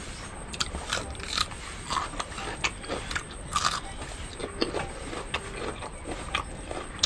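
Close-up eating sounds of rice and fish curry being eaten by hand: chewing, with many short irregular mouth clicks and crackles, over a steady low background hum.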